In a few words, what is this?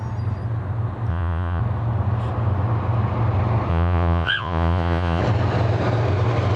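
dog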